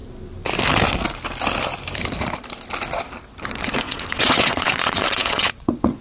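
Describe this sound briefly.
Crinkling and rustling of a paper fast-food burger wrapper being unwrapped, in a series of short bursts with brief pauses.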